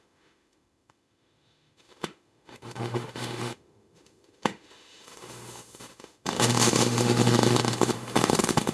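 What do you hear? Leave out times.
Flames burning a circuit board.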